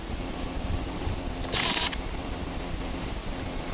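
Low wind rumble on the microphone, with one short, sharp noise about two seconds in.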